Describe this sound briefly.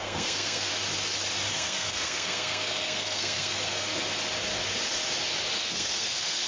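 Canister vacuum cleaner running steadily.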